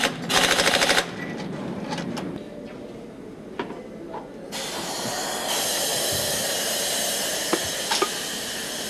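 Factory assembly machinery: two short, loud bursts of rapid rattling, each about a second long, then a few clicks. Around halfway a steady hiss starts and soon grows louder.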